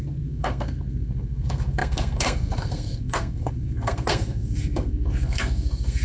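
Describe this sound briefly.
Plastic projector housing being handled and fitted onto its metal chassis: irregular clicks, taps and knocks as the case parts are pressed and slid into place, over a low steady hum.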